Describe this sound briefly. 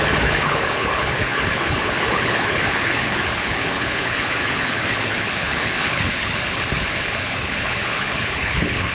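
Boeing 737's twin jet engines running down after shutdown: a steady jet rush that slowly fades, with a thin turbine whine gliding down in pitch.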